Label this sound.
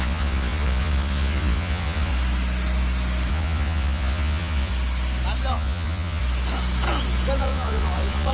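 boat engine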